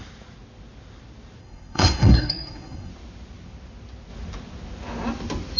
Sound effects > Objects / House appliances
Pantry Door Open & Close
Wooden kitchen pantry door is opened and closed.